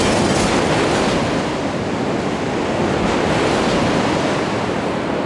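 Stormy sea waves: a surge of surf right at the start, then a steady rushing wash that slowly eases off.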